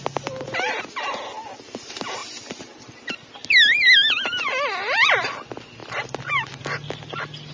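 Newborn puppies whimpering and squealing while they nurse. The loudest is a wavering cry that falls in pitch, lasting about a second and a half from about three and a half seconds in. Shorter squeaks and short clicks come before and after it.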